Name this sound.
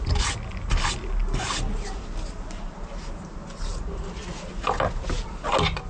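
hand handling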